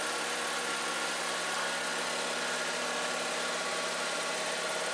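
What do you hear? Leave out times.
Simplicity garden tractor's engine running steadily on a test run after its bevel gearbox repair.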